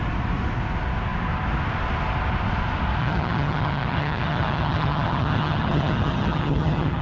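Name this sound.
car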